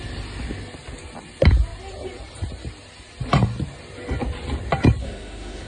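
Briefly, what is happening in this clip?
Scattered sharp knocks and clicks of kitchen handling, about seven in all, from a jar of crushed garlic and utensils being handled, over a faint steady hum.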